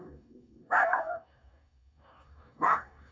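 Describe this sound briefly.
A dog barking in short, separate barks.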